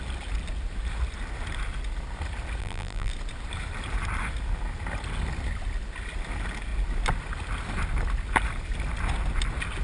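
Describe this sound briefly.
Kayak paddles dipping and splashing in the water as a tandem kayak is paddled along, with wind rumbling on the microphone.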